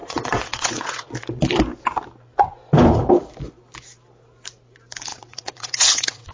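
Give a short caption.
Cardboard hobby boxes and a foil trading-card pack being handled, with irregular crinkling, rustling and tearing of the packaging.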